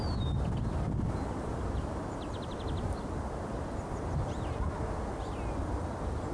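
A steady low rumble with faint, high, short chirps of small birds scattered through it, including a quick run of about seven ticks about two and a half seconds in.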